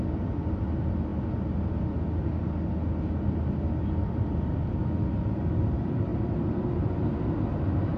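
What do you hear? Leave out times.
Rolls-Royce Trent XWB turbofans of an Airbus A350-900 heard from inside the cabin while taxiing: a steady rumble with a faint whine.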